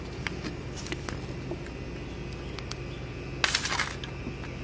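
Small twig fire crackling faintly with scattered light pops. About three and a half seconds in, a brief rush of water poured from a plastic bottle into a tin-foil cup set over the flames.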